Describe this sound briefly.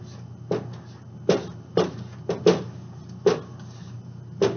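Dry-erase marker writing a word on a whiteboard: about nine short, scratchy strokes at uneven intervals.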